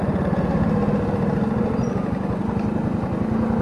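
Honda motor scooter's engine running at low riding speed: a faint, steady low hum with a rapid even pulse.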